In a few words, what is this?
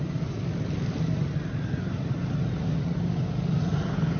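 race car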